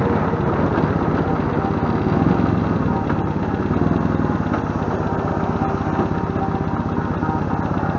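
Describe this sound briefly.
Motorcycle engine running with road and wind rush, heard from the bike as it rides up to a red light and slows.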